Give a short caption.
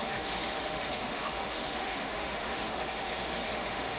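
Fish aquarium water trickling and dripping steadily over a low, even hum from the tank's running pump.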